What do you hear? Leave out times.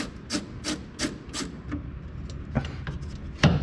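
Hand tool working on a truck's engine ground connection that has lost continuity.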